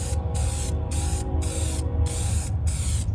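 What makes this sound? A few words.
spray paint can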